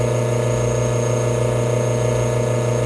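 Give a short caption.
Espresso machine pump humming steadily while pulling a shot through a bottomless portafilter.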